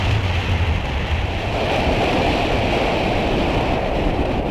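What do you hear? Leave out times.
Airflow rushing over a wing-mounted camera's microphone during hang glider flight: a steady, loud wind rush with a low rumble.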